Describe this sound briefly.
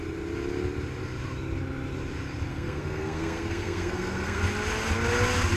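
Motorcycle engine heard from a camera mounted on the bike, running at road speed among other motorcycles.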